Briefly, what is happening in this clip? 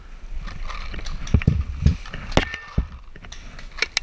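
Paintball marker firing: scattered single shots.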